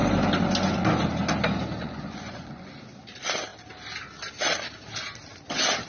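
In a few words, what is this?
truck engine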